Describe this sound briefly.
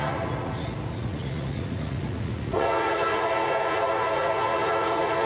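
Freight locomotive horn, the lead CSX GE C40-8W, sounding a series of long chords with brief breaks and one short blast, as for a grade crossing. Between and after the blasts come the locomotive's low engine rumble and the clatter of wheels on the rail as the train passes.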